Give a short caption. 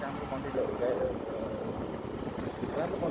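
Motorcycle riding along a paved road: a steady engine and wind rumble, with a person's voice over it.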